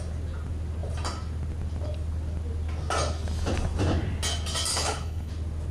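Several short clatters and scrapes of a metal pot and cutlery, the loudest a little past the middle and near the end, over a steady low hum.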